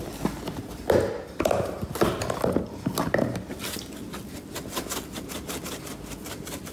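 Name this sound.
spice shaker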